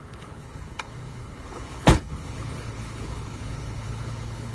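Door of a 2004 Chevrolet Avalanche pickup being shut: a click about a second in, then one loud slam about two seconds in.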